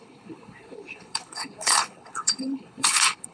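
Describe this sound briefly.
Small sharp metal clicks and taps from handling an open stainless steel watch case and tools on a workbench, about eight in all.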